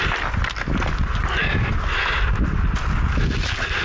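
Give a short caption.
Wind buffeting an action camera's microphone.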